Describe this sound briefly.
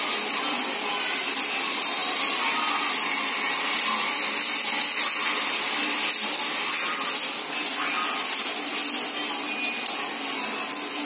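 Thin plastic bags rustling and crinkling now and then as a small child's hands pick leafy greens out of them, over a steady background noise.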